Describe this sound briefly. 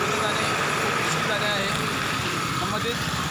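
Heavy goods truck driving slowly past at close range.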